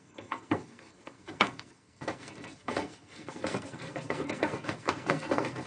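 Small clicks, then a denser run of light scraping and ticking from about halfway in, as a screwdriver works at the lawn mower's notched height-adjuster plate and its bottom bolt hole.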